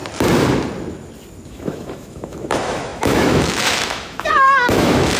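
Aerial fireworks bursting overhead: four sharp bangs, about half a second, nearly three, just over three and about five seconds in, each trailing away over a second or so.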